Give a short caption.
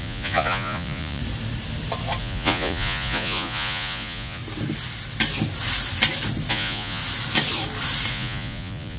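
Metal spatula scraping and stirring a thick yellow mixture in a steel wok over a wood fire, the mixture sizzling as it fries, with repeated sharp scrapes of metal on the pan.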